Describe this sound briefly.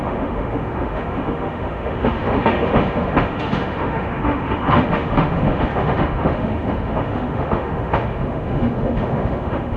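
Passenger train coach running along the track, heard from its open doorway: a steady rumble of wheels on rail, broken by frequent irregular clicks and knocks from the wheels over the rails.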